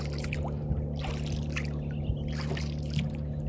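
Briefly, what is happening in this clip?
Small tin boat moving over calm water.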